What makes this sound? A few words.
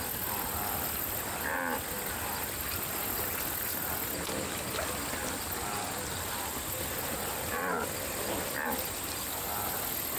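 wildebeest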